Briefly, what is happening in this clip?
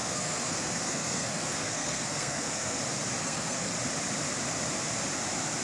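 A creek running high, rushing steadily over flat rock ledges and small drops: a constant, even wash of whitewater.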